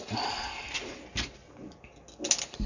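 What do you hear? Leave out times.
Hard plastic action-figure parts being handled and fitted together, with a few sharp clicks and knocks.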